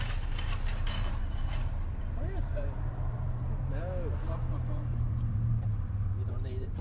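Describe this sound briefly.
Car engine idling steadily close by, a low even rumble.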